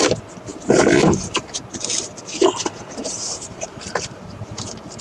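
Cardboard phone box being opened by hand: the inner box sliding out of its sleeve with scraping and rustling, among scattered taps and knocks, the loudest cluster about half a second in.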